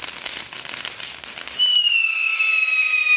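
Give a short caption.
Ground fountain firework spraying sparks with a crackling hiss.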